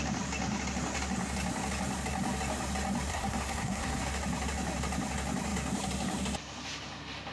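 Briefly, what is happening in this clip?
Grain mill running while it grinds siyez bulgur into a coarse meal for dog food: a loud, steady mechanical noise with a fast low pulsing.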